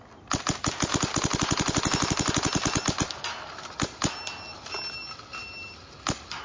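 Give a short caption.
Dye DSR paintball marker, stock bolt, firing on compressed air in NXL 10.5 ramping mode.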